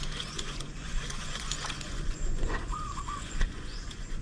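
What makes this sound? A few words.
fishing reel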